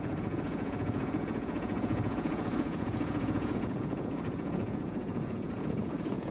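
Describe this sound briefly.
A sailing yacht under engine: its motor runs steadily beneath wind buffeting the microphone and water rushing along the hull.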